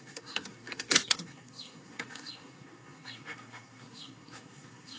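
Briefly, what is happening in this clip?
Husky-type dogs panting while they move around on a wooden plank floor, with scattered clicks and knocks of claws and paws on the boards.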